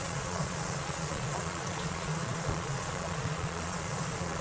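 Sliced onions, dried chillies and curry leaves frying in oil in a wok, sizzling steadily as they are stirred with a wooden spatula, over a steady low hum.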